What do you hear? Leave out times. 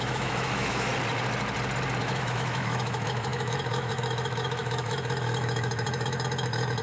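Yamaha R1-Z's 249 cc two-stroke parallel twin idling steadily on its stock exhaust.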